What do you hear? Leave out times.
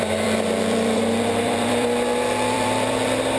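Millington-engined Ford Escort race car's four-cylinder engine, heard from inside the cockpit, pulling hard through the gears.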